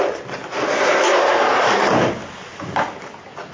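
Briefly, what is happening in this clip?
Cardboard scope box handled and opened by hand: scattered taps, rustles and knocks of paperboard.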